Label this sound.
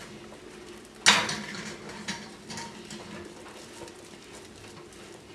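cake tin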